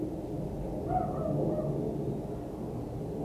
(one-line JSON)
{"title": "Garak-ro, Gimhae-si - Dogs barking", "date": "2014-12-17 12:10:00", "description": "Traditional Korean-style house, Aircraft flying through, Dogs barking\nZoom H2n MS+XY", "latitude": "35.23", "longitude": "128.88", "altitude": "10", "timezone": "Asia/Seoul"}